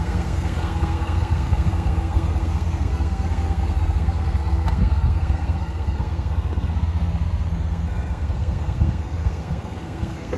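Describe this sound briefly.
2015 Ram 1500 pickup's engine idling: a steady low rumble with a faint hum over it.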